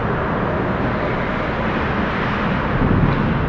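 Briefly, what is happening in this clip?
Steady noisy ice-rink ambience during play in an ice hockey game.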